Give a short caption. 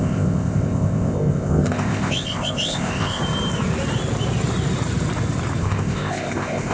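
Several vintage motorcycle engines running steadily as the machines roll slowly in formation, with people talking faintly nearby.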